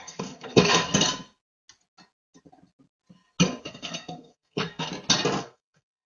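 Dishes and cutlery clattering in a stainless steel kitchen sink as a German Shepherd noses and paws through them. The clatter comes in three bursts: one of about a second and a half at the start, then two shorter ones about three and a half and four and a half seconds in.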